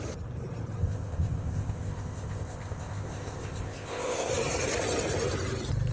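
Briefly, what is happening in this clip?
Axial SCX10 II radio-controlled rock crawler's electric motor and geared drivetrain whirring as it crawls over a dirt trail.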